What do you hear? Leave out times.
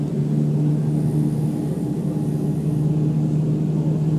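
Steady drone of a Dash 8 turboprop's engines and propellers heard inside the passenger cabin on approach to land, a low hum made of several steady tones.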